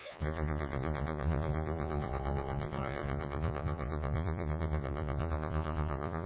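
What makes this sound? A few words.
wind noise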